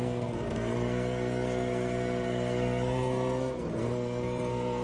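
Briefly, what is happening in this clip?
Ski-Doo snowmobile engine running steadily at trail speed.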